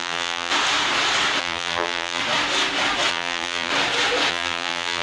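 Dried beans rustling and rattling in plastic basins as they are scooped and shaken by hand, a continuous dense grainy hiss.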